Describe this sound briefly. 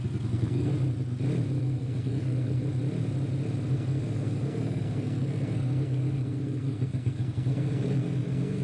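Yamaha Vega ZR's four-stroke engine, swapped to a Mio cylinder at about 193cc, running steadily.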